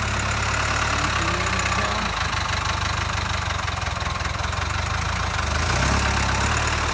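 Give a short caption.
Tractor engine running steadily as its hydraulics hold the raised olive catcher tipped over the trailer to empty it, the engine speed shifting slightly now and then.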